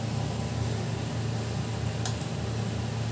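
A steady low mechanical hum, with one light click about three-quarters of the way through.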